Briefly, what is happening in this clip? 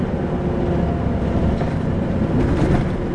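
Isuzu 2PG-LV290N3 city bus running on the road, its turbo-diesel four-cylinder engine giving a steady hum over a low rumble. The engine note shifts pitch a few times as the bus changes speed.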